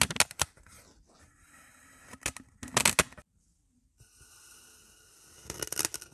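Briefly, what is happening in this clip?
Dense kinetic sand crunching as slotted kitchen spatulas are pressed down through it.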